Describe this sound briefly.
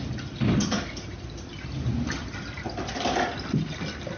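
Distilled water poured in a steady stream from a plastic gallon jug into a glass jar.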